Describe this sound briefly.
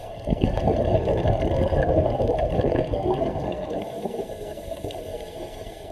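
Scuba divers breathing underwater.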